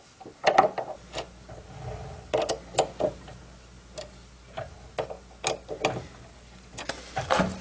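Metal clicks and knocks of a four-jaw lathe chuck being worked by hand: a small metal block seated against the jaws and the jaws tightened with a chuck key, in several short clusters. The lathe itself is not running.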